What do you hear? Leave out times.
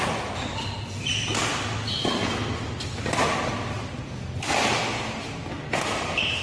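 Doubles badminton rally in a reverberant indoor hall: repeated sharp racket strikes on the shuttlecock and thuds of players' feet on the court.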